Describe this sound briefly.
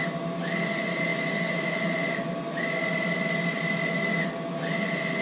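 Wide-format inkjet printer running.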